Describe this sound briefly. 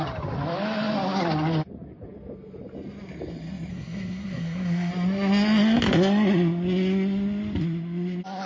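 Rally cars driven hard on a tarmac stage, one after another: engines revving up and dropping as they brake and change gear, with tyre squeal. The sound jumps abruptly from car to car several times.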